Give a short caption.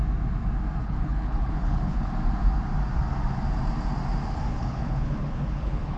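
Car driving on city streets.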